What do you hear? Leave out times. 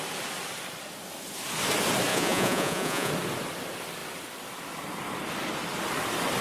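Ocean surf washing on a beach.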